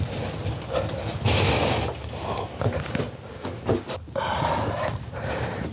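A person breathing hard, with rustling and scuffing of clothing and gear, while climbing down into a narrow hole; one louder rustle about one and a half seconds in.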